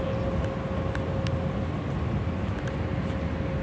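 Steady low rumble of outdoor background noise, with a faint steady hum and a few scattered light clicks.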